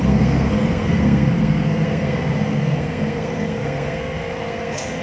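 Steady low mechanical hum, a little quieter in the second half, with a brief faint click about four and a half seconds in.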